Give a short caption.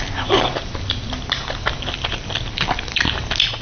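Close-miked eating: biting and crunching fried snacks and chewing mouthfuls of khichdi, with many small irregular clicks and crackles of crunching and mouth sounds.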